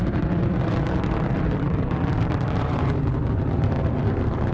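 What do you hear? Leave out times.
Blue Origin New Shepard rocket's single BE-3 hydrogen-fuelled engine rumbling steadily as the booster climbs, a continuous deep noise with a crackling edge.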